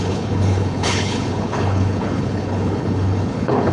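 Water poured from a glass pitcher into a small metal jigger, a brief splash about a second in, then a sharp metallic clink near the end, over a steady low hum.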